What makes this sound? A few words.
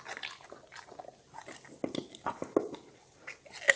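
dog chewing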